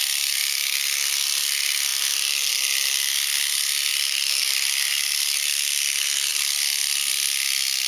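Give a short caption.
Electric shearing handpiece running steadily, high-pitched, as its cutter and comb cut through alpaca fleece.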